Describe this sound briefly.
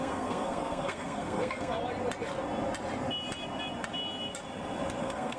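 A metal spatula clanks and scrapes against a large flat griddle (tawa) as pav bhaji is mashed and stirred, with repeated sharp clanks at uneven intervals. Underneath is a steady sizzling hiss from the bhaji and the water poured onto the hot pan.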